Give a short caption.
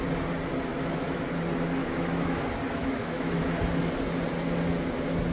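Steady low hum with several held droning pitches in a bee wintering room, where ventilation fans run and wintering honeybee colonies hum in their hives.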